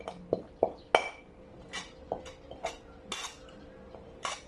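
Metal spoon scraping and clinking against a metal cooking pan as food is scooped out of it, about ten sharp, irregularly spaced scrapes and knocks.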